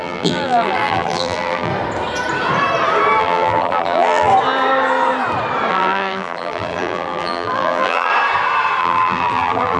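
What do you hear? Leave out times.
Basketball being dribbled and bouncing on a hardwood gym floor during play, under constant crowd voices and shouting in the gym.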